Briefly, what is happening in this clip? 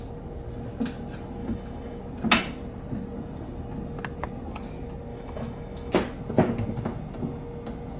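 Plastic clicks and knocks from handling an iHOM portable blender, its blade lid being twisted and unscrewed from the bottle.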